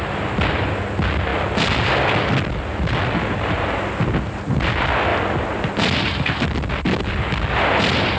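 Artillery fire from German 75 mm light infantry guns (leIG 18): heavy shots about every one to two seconds over a continuous rumble, the rapid rate of fire that the gun's simple shotgun-type breech allowed.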